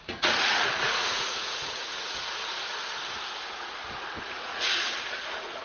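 Meat stock poured into a large aluminium pot of hot oil and melted sugar, hitting the hot fat with a sudden loud sizzling hiss about half a second in that slowly dies down, then flares up again near the end as more stock goes in.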